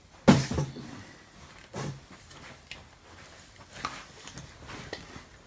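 A person moving about and walking away: a sharp thump about half a second in, then a few fainter knocks and shuffles.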